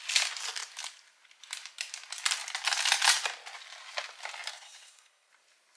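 Crinkling and rustling of snack packaging, a cardboard box with a plastic inner bag handled and turned over. It comes in short bouts, heaviest in the middle, and dies away near the end.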